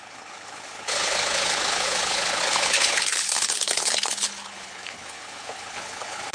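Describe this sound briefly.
Car engine idling as a tyre rolls slowly over plastic toys on gritty concrete, with clusters of sharp cracks and crunches as the plastic breaks. The background changes abruptly several times.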